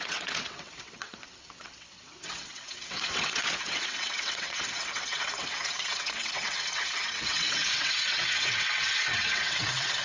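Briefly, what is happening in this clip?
Crab cakes frying in olive oil in a skillet.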